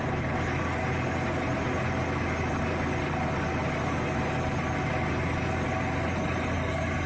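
Watertec 9000 borewell drilling rig running steadily while drilling, its engine hum under the steady hiss and patter of rock cuttings and muddy water blown up out of the bore hole by compressed air.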